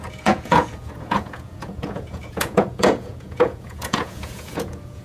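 A series of about ten sharp plastic knocks and clacks: dolls and toy pieces being bumped and set down in a plastic toy dollhouse.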